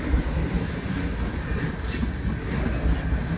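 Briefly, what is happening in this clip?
Tank cars of a long freight train rolling past: a steady low rumble of steel wheels on rail.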